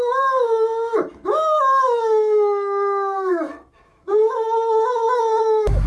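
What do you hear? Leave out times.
Great Dane howling in three long, whining calls with short breaks between them, the first two sliding down in pitch at their ends.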